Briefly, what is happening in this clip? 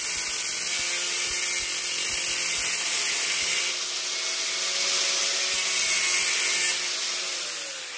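Small electric power tool cutting through a part with a harsh, hissing grind.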